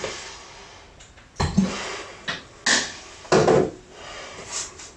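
A few short knocks and clicks with faint rustling, the loudest about three and a half seconds in.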